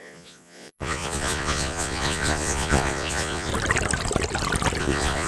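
Water splashing and trickling close by: an even wash full of small splashes that starts abruptly about a second in.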